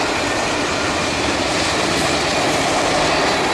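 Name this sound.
freight train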